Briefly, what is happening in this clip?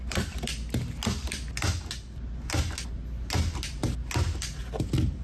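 Hand-held manual staple gun firing staples through canvas into a wooden stretcher frame.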